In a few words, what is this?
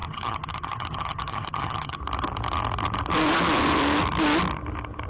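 ATV engine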